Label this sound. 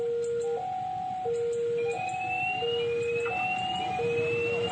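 passing train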